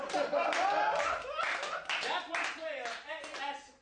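Live audience applauding and laughing: dense clapping throughout, with laughter and voices mixed in.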